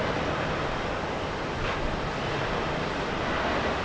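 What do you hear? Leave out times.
Boeing 767-300ER's General Electric CF6-80C2 turbofan engines running loud during the landing roll, a steady rush with a faint whine that rises early on and sinks again later as the airliner slows with its spoilers up.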